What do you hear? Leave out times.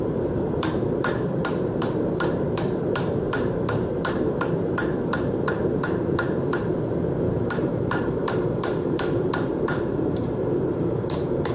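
Hand hammer striking a red-hot steel skillet handle on an anvil.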